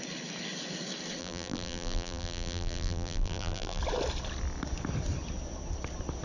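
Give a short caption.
Water sloshing against a plastic sit-on-top kayak.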